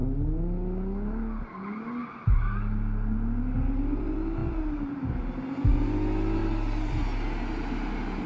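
Mercedes-Benz W203 C-Class accelerating hard toward the listener, its exhaust note rising in pitch through the revs, dropping at a gear change about one and a half seconds in and then climbing again more slowly. A couple of sudden loud low thumps cut in about 2.3 and 5.5 seconds in.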